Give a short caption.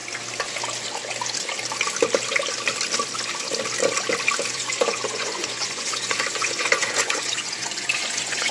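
Water running steadily down an aluminium hex-mat sluice, with scattered gravelly splashes as 20-mesh gold tailings are fed in, and a steady low hum beneath.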